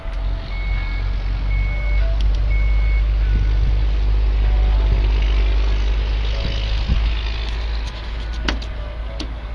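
Evenly spaced high beeps, about one a second, over the first few seconds, from the Dodge Durango R/T's power liftgate chiming as it closes, with a steady low rumble underneath and a sharp click near the end.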